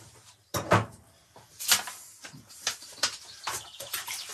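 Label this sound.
sandpaper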